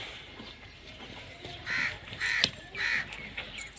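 A bird giving three short, harsh calls about half a second apart in the second half, followed by a few faint chirps.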